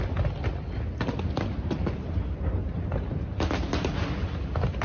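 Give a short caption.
Aerial firework shells bursting overhead in a dense, unbroken barrage of bangs and booms over a heavy low rumble.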